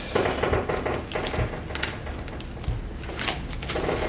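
Plastic cling film crinkling and rustling under gloved hands as a wrapped guitar is pressed down into the case's soft filler, with scattered small clicks and a couple of soft knocks.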